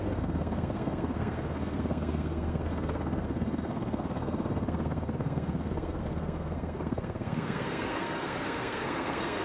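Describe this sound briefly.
MC-130J's four turboprop engines and propellers running as the aircraft taxis: a steady drone with a strong low hum and a clear pitch.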